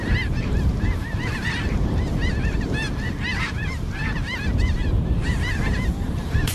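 Snow geese calling: many high, overlapping honks, several a second, over a steady low rumble. A couple of sharp shotgun cracks come near the end.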